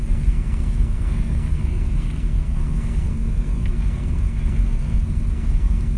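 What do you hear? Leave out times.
Steady low hum and rumble of indoor ventilation machinery, with a faint steady tone over it.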